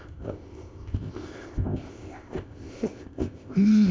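Footsteps on a stone floor with scattered light knocks and rustling as someone walks through a doorway into a church. A voice starts right at the end.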